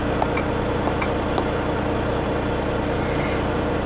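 Truck engine idling steadily, heard inside the cab, with a few light taps of a stylus on a tablet touchscreen.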